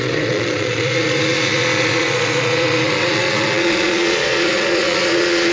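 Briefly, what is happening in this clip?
Super Stock 4x4 pulling truck's engine at full throttle under load on a pulling sled.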